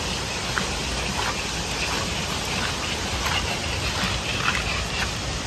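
Outdoor background ambience: a steady soft hiss with a few faint, short chirps scattered through it.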